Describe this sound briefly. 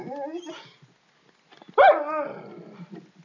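A pet dog barking in short loud bursts.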